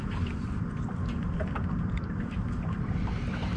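Steady low rumble of wind and water noise around a small fishing boat, with a few faint clicks scattered through it.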